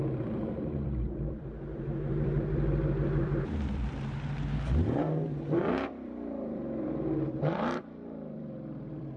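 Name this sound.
car exhaust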